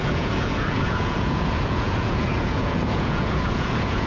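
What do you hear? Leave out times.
Onboard a SODI RT10 go-kart at racing speed.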